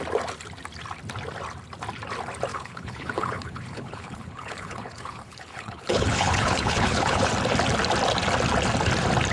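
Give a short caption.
Water trickling and splashing along the hull and outrigger float of a sailing sea-kayak trimaran.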